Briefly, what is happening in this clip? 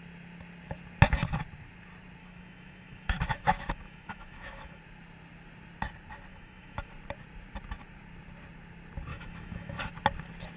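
A small vehicle engine running steadily on the beach.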